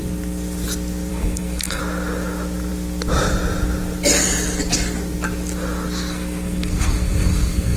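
A quiet pause: a steady electrical hum from the sound system, with a few faint breaths and small mouth noises.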